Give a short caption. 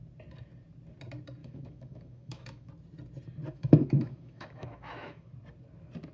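Scattered clicks, taps and knocks of a plastic weather radio being handled and shifted on a desk.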